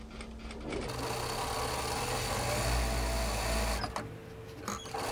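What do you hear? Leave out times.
Industrial single-needle lockstitch sewing machine topstitching a heavy black cotton strap.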